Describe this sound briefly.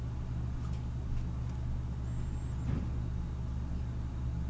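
A steady low hum.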